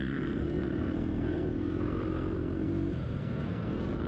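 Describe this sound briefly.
Off-road dirt bike engine ridden hard on a trail, running without a break, its note rising and falling with the throttle.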